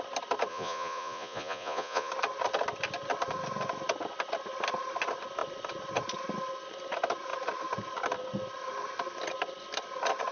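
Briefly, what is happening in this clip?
Irregular clicks, taps and knocks of hands and tools working the plastic liner and fasteners inside a car's front wheel well, a few louder knocks among them, over a steady hum.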